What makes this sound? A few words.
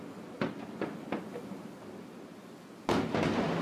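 fireworks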